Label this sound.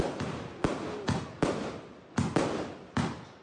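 fireworks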